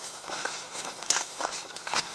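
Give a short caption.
Hiking footsteps crunching on a rocky dirt trail, with irregular sharp taps of trekking-pole tips on stones.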